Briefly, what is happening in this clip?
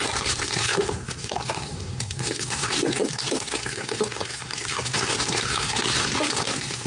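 Hands crumbling a gritty, water-soaked sand-cement block over a bucket of water: crackling crunches as it breaks, with crumbs splashing and trickling into the water.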